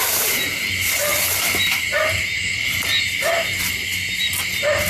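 Night insects such as crickets trill steadily, with a few faint clicks and rattles from a wire-mesh cage trap being handled.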